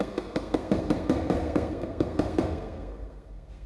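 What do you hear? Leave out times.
Quick runs of taps from a utensil striking a kitchen vessel.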